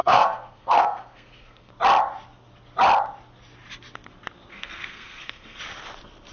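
Dog barking four times, about a second apart, followed by quieter clicks and shuffling.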